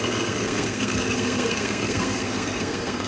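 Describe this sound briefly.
Kasto automatic vertical band saw running, its blade cutting through square metal tubing.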